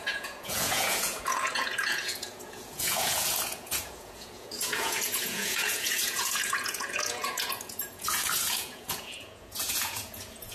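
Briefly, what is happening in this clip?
Water sloshing and splashing as a hand works rice in water in an aluminium pot, with pots knocking now and then.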